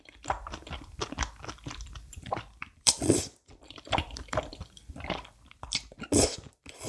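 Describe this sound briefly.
Close-miked chewing of a crispy deep-fried cheese pork cutlet, with dense crunching of the breaded crust.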